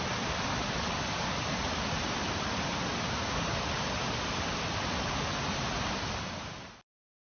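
Fast, swollen river water rushing over the rocky lip of a waterfall: a loud, steady rush of water. It cuts off abruptly about six and a half seconds in.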